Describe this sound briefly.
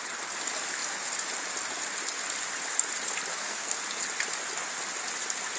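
Heavy rain falling steadily on vegetation and muddy ground: a dense, even hiss dotted with the small ticks of individual drops.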